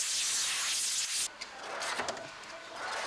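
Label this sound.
tool chest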